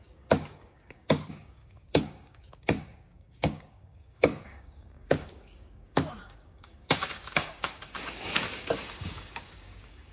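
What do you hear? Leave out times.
A blade chopping into tree branches.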